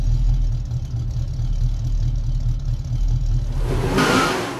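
Car engine running with a deep, steady low rumble. About four seconds in there is a louder rushing burst, and then the sound fades out.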